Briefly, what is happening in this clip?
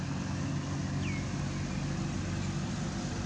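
Steady outdoor background rumble and hiss with a low hum underneath.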